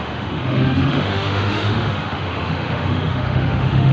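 Road traffic passing close: a motor vehicle's engine hum over the rush of tyres and traffic, growing louder toward the end.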